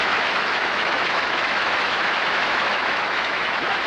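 Live audience applauding, a steady even clapping.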